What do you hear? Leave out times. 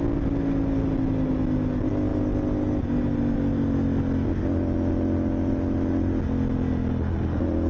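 CFMOTO 450NK's 270° parallel-twin engine through an SC Project dual aftermarket exhaust, ridden through the gears.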